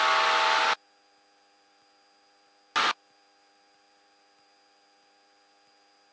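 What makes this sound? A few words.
aircraft intercom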